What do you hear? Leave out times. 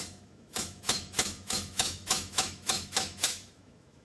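Hammer tapping a flat steel tool to drive out a Dana 35 axle seal.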